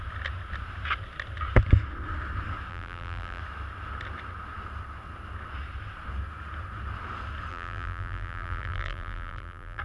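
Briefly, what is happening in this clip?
Wind rushing over an action camera's microphone in paraglider flight: a steady low buffeting rumble with a hiss of airflow. A few sharp knocks.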